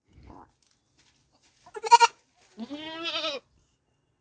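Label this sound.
goat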